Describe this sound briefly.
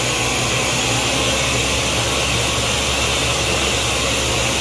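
Ninja countertop blender motor running steadily at full speed, chopping celery and other green vegetables with a little water for green juice.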